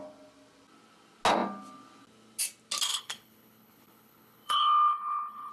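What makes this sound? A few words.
frying oil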